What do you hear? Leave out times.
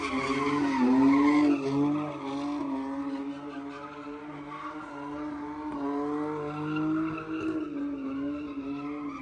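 A car doing donuts: its engine is held at high revs with the pitch wavering slightly, and its tyres squeal and skid on the pavement.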